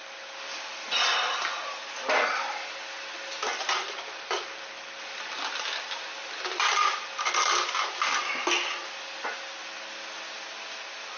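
Irregular clinks and clatters of hard objects being handled and knocked together, with the loudest strikes about a third of the way in and a quick cluster past the middle, over a faint steady hum.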